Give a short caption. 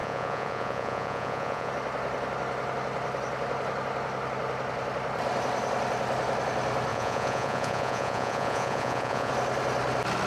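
Diesel engine of a UTB 1010 DT 4x4 tractor running steadily. It grows louder over the stretch, partly in a few sudden steps.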